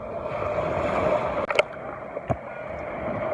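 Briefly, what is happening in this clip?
Shallow seawater sloshing and lapping close to the microphone, which sits just above the surface, with a few short sharp clicks mixed in.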